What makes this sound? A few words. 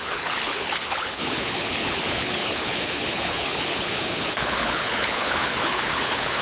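waterfall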